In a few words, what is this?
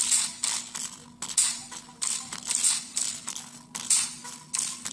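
speaker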